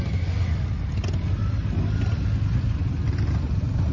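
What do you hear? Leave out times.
A line of cruiser and touring motorcycles riding slowly past one after another, their engines running loud and revving, the pitch rising and falling over and over.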